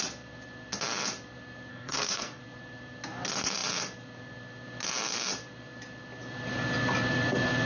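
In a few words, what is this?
MIG welder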